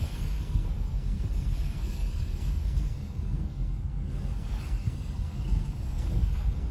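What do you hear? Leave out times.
Car driving on a wet road, heard from inside the cabin: a steady low rumble of engine and tyres.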